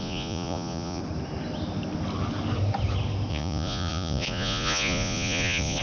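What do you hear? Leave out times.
Electric trolling motor humming low.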